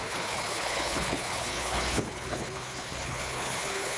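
Two coupled Class 195 diesel multiple units pulling away, engines running under power with a low rumble and a steady whine that grows stronger in the second half. A few sharp clicks come about one and two seconds in.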